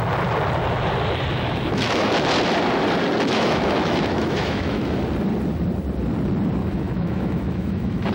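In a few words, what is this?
rumble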